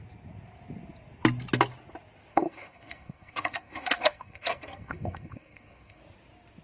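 A run of sharp knocks and clatters in a metal bucket, starting about a second in and stopping after about six, as a plastic bottle and a wooden stick are handled inside it.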